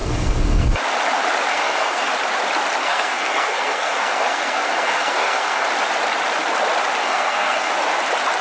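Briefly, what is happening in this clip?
Wetland ambience.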